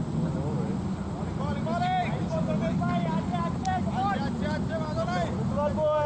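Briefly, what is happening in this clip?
Open-air cricket field ambience.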